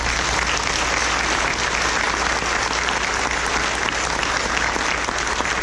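Congregation applauding: many people clapping at once, starting suddenly and holding steady.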